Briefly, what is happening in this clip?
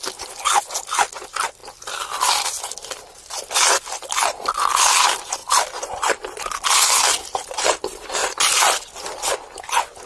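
Close-miked crunching and chewing of deep-fried, panko-crusted cheese corn dogs: crisp bites into the crust come one after another, with short pauses between.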